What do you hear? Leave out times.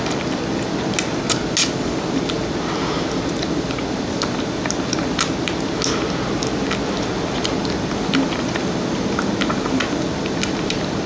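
Himalayan kitten suckling milk from a feeding bottle's teat: soft, irregular little clicks and smacks of its mouth, over a steady low background hum.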